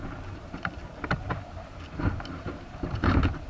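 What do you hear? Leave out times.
Knocks and clicks picked up by the onboard camera of a high-altitude balloon payload as it swings and turns, over a low steady rumble.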